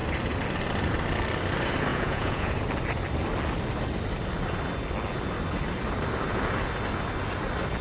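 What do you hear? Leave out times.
Paramotor's two-stroke engine and propeller running steadily in flight.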